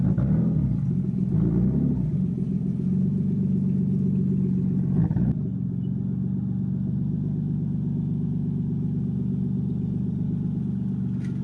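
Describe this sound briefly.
Toyota 2JZ-GTE VVT-i twin-turbo inline-six (Aristo swap) in a Lexus IS300, heard close to the exhaust.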